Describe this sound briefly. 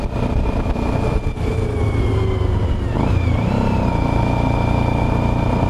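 Motorcycle engine running under way, its pitch gliding with the throttle.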